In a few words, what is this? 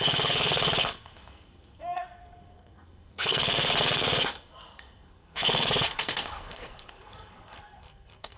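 airsoft gun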